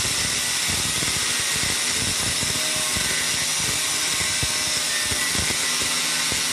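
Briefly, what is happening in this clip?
Electric angle grinder with a thin abrasive cut-off disc cutting through a metal rod, a loud steady grinding hiss.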